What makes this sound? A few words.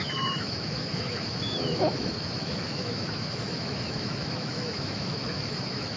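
insects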